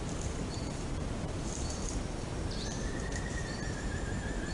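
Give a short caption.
Night forest ambience picked up by a trail camera's microphone.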